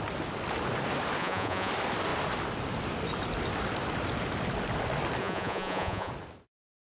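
Sea waves washing onto a beach, one swell rising about one and a half seconds in, then a steady wash that cuts off suddenly near the end.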